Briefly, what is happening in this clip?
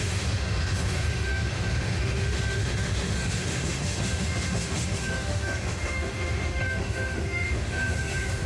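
A freight train of tank cars passing at speed, a steady rumble with the wheels clacking irregularly over rail joints and crossings.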